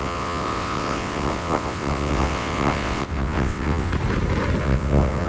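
Wind rushing over the microphone of a moving motorcycle, with the bike's engine and road noise underneath. The sound breaks off for an instant a little past halfway and carries on.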